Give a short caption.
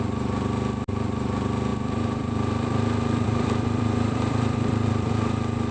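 Kawasaki Ninja 300's parallel-twin engine running steadily as the motorcycle is ridden.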